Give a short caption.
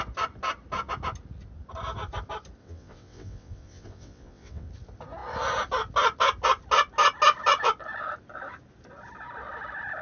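Hens clucking and cackling in bouts of rapid, repeated calls.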